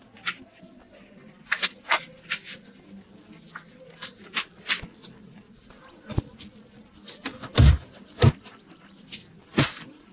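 Scattered clicks and light knocks of plastic storage drawers and a pull-out clothes rail on a slide track being handled, with clothes hangers clacking onto the rail. Two louder thumps come a little past the middle.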